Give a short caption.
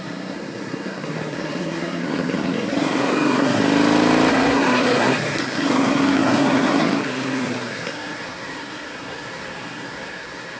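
Harley-Davidson Road Glide's V-twin engine pulling hard under acceleration.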